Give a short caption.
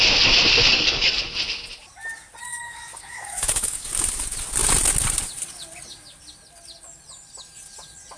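Spotted doves beating their wings hard inside a wooden, wire-mesh cage: a dense, rapid flutter over a steady high hiss.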